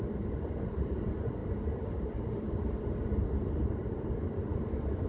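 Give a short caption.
Car driving steadily along a road: an even, low rumble of tyres and engine, with no change in speed.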